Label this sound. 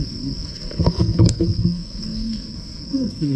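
insect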